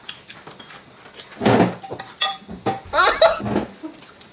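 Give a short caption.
Metal spoon clinking and scraping against a metal bowl in a run of short, ringing strikes while someone eats.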